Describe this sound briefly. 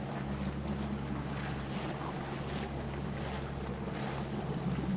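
Motorboat engine running steadily with a low drone, over water splashing along the hull.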